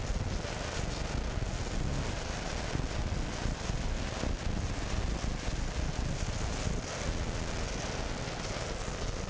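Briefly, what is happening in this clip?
Jet airliner engines heard from the ground as the plane climbs overhead.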